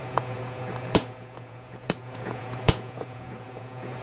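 Fingers and fingernails clicking and scraping on a hard plastic surprise ball capsule as it is pried at to open it. There are a few sharp, separate clicks, the loudest about a second and a half and three seconds in, over a steady low hum.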